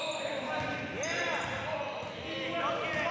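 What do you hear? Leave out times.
Live basketball game sound in a gym: a ball dribbling on a hardwood court, sneakers squeaking in short sharp chirps, and players' voices, all echoing in the large hall.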